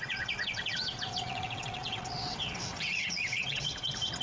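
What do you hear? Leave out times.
Several caged canaries singing at once, a busy tangle of chirps and fast trills.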